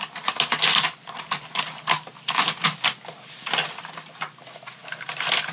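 Die-cast Hot Wheels cars and the plastic lanes of a Hot Wheels Blasting Rig truck's trailer, clicking and rattling irregularly as hands work at a car stuck inside the launcher.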